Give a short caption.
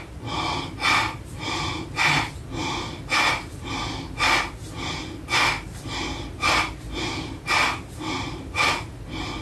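A woman's quick, forceful breathing through the nose in bhastrika (bellows breath) yoga practice.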